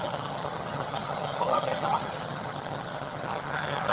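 Short, distant shouted calls from players on a cricket field, one burst about one and a half seconds in and more starting near the end, over a steady low hum.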